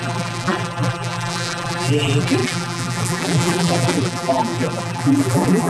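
Steady low hum of a stopped light rail car standing at a station with its doors open, with a few scattered clicks. The hum falls away about four and a half seconds in.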